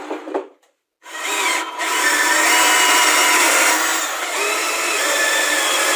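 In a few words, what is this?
cordless drill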